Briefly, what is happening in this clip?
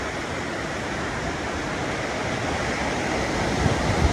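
Ocean surf breaking on a rocky shore below, a steady rushing wash.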